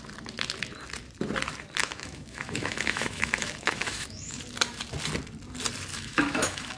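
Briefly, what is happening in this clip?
Clear plastic packaging crinkling and crackling as hands cut open and handle a bag of wrapped spoons.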